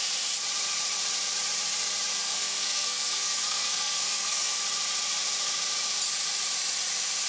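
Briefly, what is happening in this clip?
Belt grinder running steadily while a steel knife blade is ground against the abrasive belt on its contact wheel, a constant motor hum under a grinding hiss.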